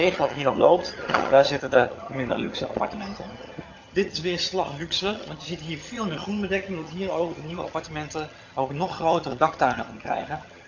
Wijk C, Utrecht, Niederlande - future plans
someone explaining the plans for the development of the inner city of utrecht to students in an information center
Utrecht, The Netherlands, 7 May